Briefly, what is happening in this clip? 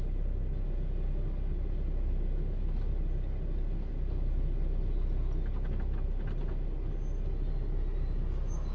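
Steady low rumble of a car engine running, heard from inside the car's cabin.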